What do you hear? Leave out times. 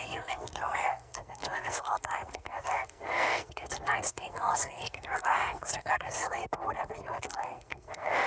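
Close-miked unintelligible whispering, soft breathy words with no clear speech, scattered with small wet mouth clicks.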